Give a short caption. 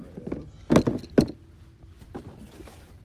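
Cardboard shoe boxes being handled and moved: a series of irregular thuds and knocks, coming in clusters.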